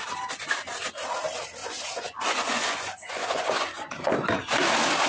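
Scrubbing of a soapy, wet clear plastic tray with a steel scrubber, an uneven rubbing and scraping that swells in patches. A single sharp knock sounds about four seconds in, the loudest moment.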